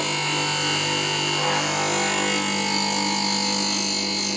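Darex XT3000 drill sharpener's grinding motor running with a steady hum.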